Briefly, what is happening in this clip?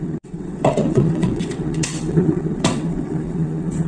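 Steel mixer-grinder jar handled.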